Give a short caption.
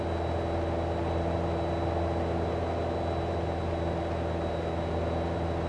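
Steady drone of a single-engine Cessna's piston engine and propeller in cruise, heard inside the cockpit, with a faint steady high whine above it.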